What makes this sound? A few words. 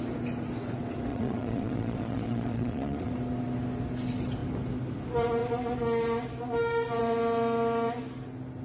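locomotive horn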